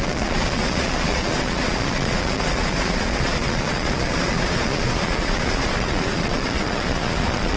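Heavy hurricane rain and wind: a steady, unbroken rushing noise.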